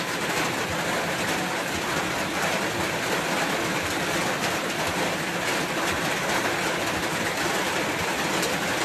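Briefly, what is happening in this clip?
Rain pouring down steadily, a loud, even hiss that does not let up.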